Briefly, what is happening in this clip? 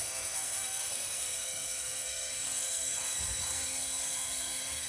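Small electric motor of a homemade RC dump truck's tipping mechanism whining as it raises the bed, its pitch rising as it spins up.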